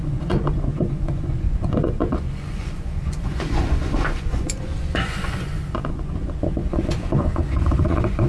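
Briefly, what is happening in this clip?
Clicks, small knocks and scraping of a screw being driven in by hand while mounting a part inside a cramped sailboat locker.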